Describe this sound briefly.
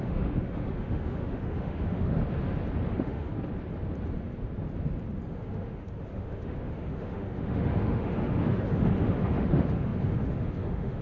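Erupting volcanic vent throwing up a lava fountain.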